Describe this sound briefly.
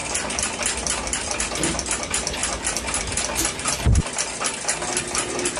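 Mechanical clocks ticking steadily in rapid overlapping beats.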